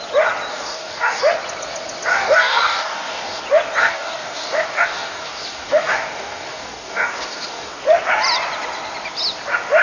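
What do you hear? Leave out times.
Coyotes yipping and barking again and again in short rising yelps, at times several voices overlapping in a chorus, with a few faint bird chirps above them.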